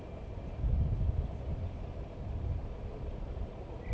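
Low, uneven rumble of a vehicle engine running at idle, swelling about a second in.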